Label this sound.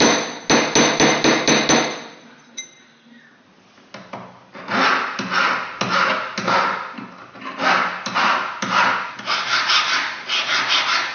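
jewelry tools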